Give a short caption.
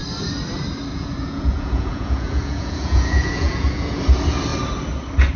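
Light rail tram running: a steady rumble with several low thumps and faint high whining tones, one of them rising slowly.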